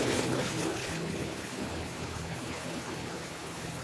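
A steady engine drone under an even hiss, like an aircraft passing, with no change in pitch.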